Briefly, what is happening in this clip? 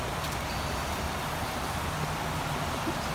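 Steady low outdoor rumble and hum, like distant traffic.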